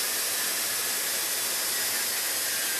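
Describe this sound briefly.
Wet tube polishing machine running, its polishing heads working a metal tube under water: a steady, loud hiss.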